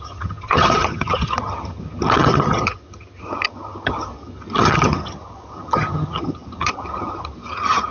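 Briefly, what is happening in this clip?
A 2000-size spinning reel being cranked to retrieve a lure, its gears giving a fast, steady ratcheting whir.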